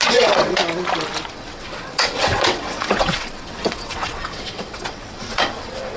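Cooking pots and utensils clattering in an outdoor kitchen: about half a dozen separate sharp knocks, with a cluster near the start and single strikes later on.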